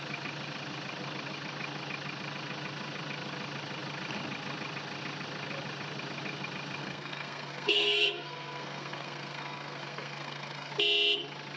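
SUV horn sounding two short honks, each about half a second, about seven and a half and ten and a half seconds in, to have the gate opened. Under the honks the engine runs at a steady idle.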